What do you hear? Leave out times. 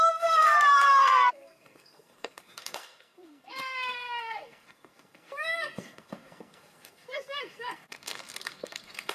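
Boys shouting and calling out in short bursts.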